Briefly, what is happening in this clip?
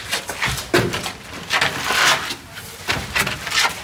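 Footsteps scuffing and scraping on stone steps in a narrow stone passage, an irregular run of shuffles and soft knocks with a small-room echo.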